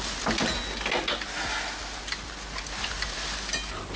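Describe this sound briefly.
Scattered light clicks and knocks.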